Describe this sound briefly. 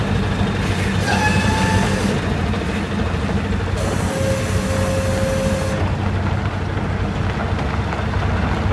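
Heavy-haul truck's diesel engine running steadily as it tows an empty multi-axle lowbed trailer.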